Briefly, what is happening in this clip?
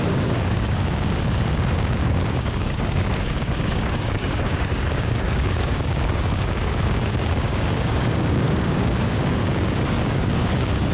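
Motorcycle at road speed: loud, steady wind rush buffeting the helmet-mounted camera microphone, with the bike's engine running underneath.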